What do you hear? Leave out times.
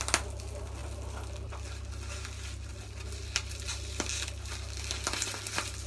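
Packaging crinkling and rustling in the hands during an unboxing, with scattered small clicks and taps, over a steady low hum.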